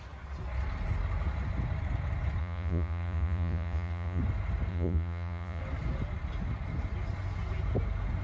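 A fishing boat's engine running under way: a steady low rumble that grows louder about a second in, mixed with wind buffeting the microphone, and a faint steady whine above it.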